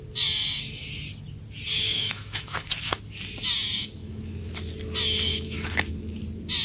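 Harsh, raspy mobbing calls from birds attacking a perched great horned owl, repeating about every second and a half, five calls in all.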